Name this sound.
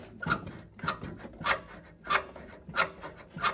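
file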